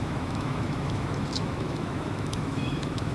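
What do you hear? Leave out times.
Steady outdoor background noise with a low rumble.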